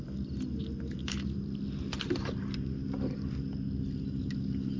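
A few sharp clicks and light rustling as hands unhook a giant freshwater prawn and pick up a fishing rod, the loudest clicks about a second and two seconds in. Under it runs a steady low hum with a faint high steady whine.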